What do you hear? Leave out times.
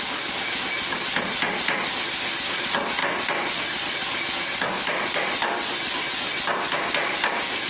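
Sahinler self-contained air power hammer running steadily.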